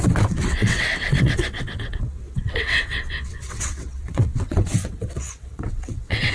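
Pomeranian puppy tussling with a sock on carpet: a scatter of soft thumps and scuffs from its paws and body, with short breathy bursts of panting.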